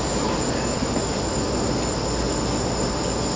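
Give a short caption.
Chorus of crickets chirping in a steady high, pulsing trill.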